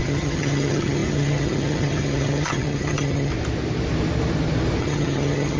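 A few sharp plastic clicks as a new washing-machine water-level pressure sensor is fitted into its mount, the loudest a little under halfway through, over a steady low background rumble.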